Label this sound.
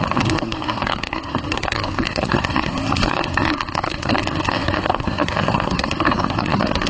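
rain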